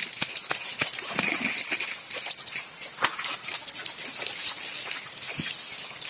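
Scattered soft knocks and rustling as a hoe works wet earth and weeds, with four short, sharp high chirps standing out over the first four seconds.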